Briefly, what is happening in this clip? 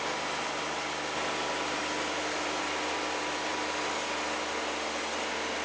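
Wood-Mizer LT50 Wide portable band sawmill's engine running steadily at speed.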